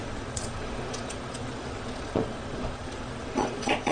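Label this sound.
bolts and nuts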